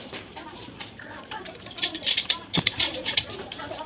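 Clicks, scrapes and rustling of a chrome swan neck tap being handled and fitted to a wall fitting, beginning about two seconds in, with one sharper knock just before three seconds.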